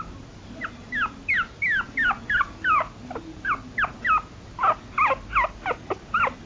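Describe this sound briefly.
Three-week-old chihuahua puppy whimpering.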